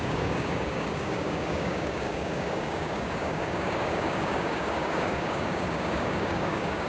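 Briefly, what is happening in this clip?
Heavy thunderstorm rain pouring steadily onto trees, leaves and wet ground.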